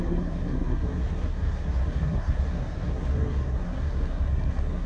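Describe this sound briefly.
Steady low rumble of idling and slow-moving traffic, with a semi-trailer truck close ahead.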